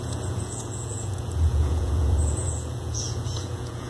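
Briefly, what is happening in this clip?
Small screwdriver and fingers working a plastic Molex MX150 wiring connector: faint scattered clicks and scratches.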